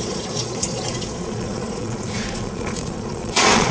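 Wine trickling from a glass bottle into the risotto pots, faint, with a few light drips. About three and a half seconds in, a sudden loud noise fades away within half a second.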